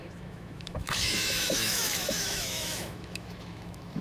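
A Shimano conventional fishing reel's spool spinning as line pays out on a cast. A sharp snap about a second in is followed by a whirring whine that falls steadily in pitch for about two seconds as the spool slows and stops.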